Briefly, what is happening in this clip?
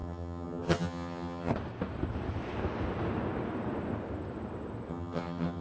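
Aerial firework shells bursting.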